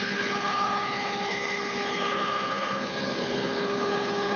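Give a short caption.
Woodmaster planer with a helical cutterhead running empty with a steady hum.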